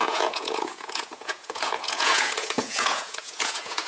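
Small cardboard product box being opened by hand: the seal torn and the flap pulled open, with irregular tearing, crinkling and scraping of card and paper and a few sharp clicks, loudest a little past two seconds in.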